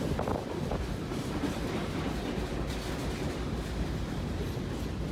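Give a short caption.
Freight train of empty centerbeam flatcars rolling past close by: a steady rumble and clatter of steel wheels on the rails.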